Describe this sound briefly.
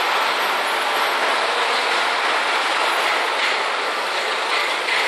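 Electric-motor-driven pumps running: a steady mechanical whir and rattle.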